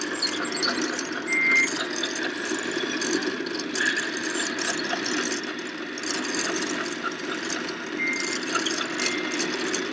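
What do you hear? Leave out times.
Simulated diesel engine sound running steadily from radio-controlled scale construction models, a Liebherr tracked loader and a Mercedes tipper truck.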